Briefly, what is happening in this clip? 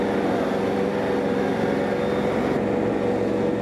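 LS XG3140H compact tractor's diesel engine running steadily as the loader digs and the tractor drives off.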